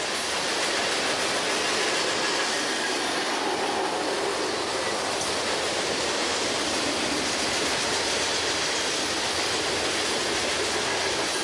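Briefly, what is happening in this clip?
A mixed freight train's cars rolling steadily past: steel wheels running on the rail in a loud, even rumble, with occasional clacks.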